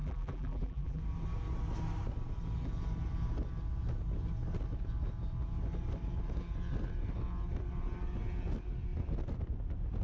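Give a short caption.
Mazda MX-5 Miata's four-cylinder engine running hard at track speed, heard from the open-top cockpit with wind buffeting on the microphone.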